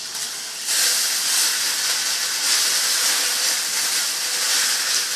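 Milk poured into a hot pan of melted butter and brown-sugar caramel, sizzling with a steady hiss that starts suddenly and grows louder about a second in.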